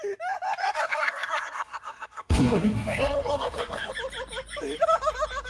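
A man laughing hard in high-pitched, rapid cackles. About two seconds in, the sound cuts abruptly to another take, with a low wind rumble under further laughter and voice.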